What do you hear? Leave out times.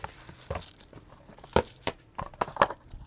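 A plastic bag crinkling as it is pulled off a car amplifier, after a few sharp knocks of foam and cardboard packing being handled.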